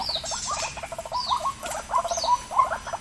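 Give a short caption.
White-breasted waterhen calling.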